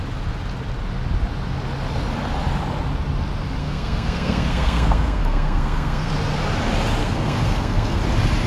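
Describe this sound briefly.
Road traffic driving past close by: cars and a city bus, with engine hum that swells and fades as each vehicle goes by.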